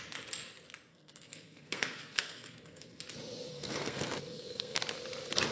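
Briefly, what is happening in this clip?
Plastic party decorations and their packaging being handled: irregular clicks and light clatter of plastic pieces knocking together, with crinkling of wrapping.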